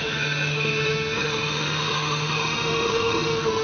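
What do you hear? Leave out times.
Kubota M6040SU tractor's four-cylinder diesel engine running under load while it pulls a rotary tiller through flooded mud, with the churn of the tilled mud and water.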